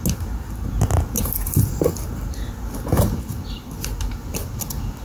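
Small plastic electrical connector being handled and pulled apart by hand after its locking tab is pressed down: scattered light clicks and rattles, the sharpest about a third of half a second in.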